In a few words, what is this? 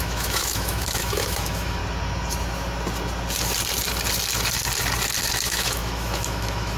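plastic bag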